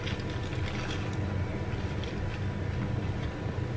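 A steady low mechanical hum, with a few faint soft taps and rustles as food is handled on a plate.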